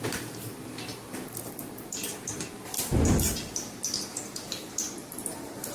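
Ghee melting in a hot brass uruli, crackling with scattered small pops and sizzles. A dull thump about three seconds in.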